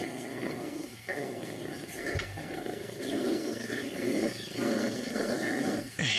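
Puppies growling at each other as they play-fight, a cockapoo puppy and a dark-coated puppy, in low, rough growls. There is one louder, sharper sound near the end.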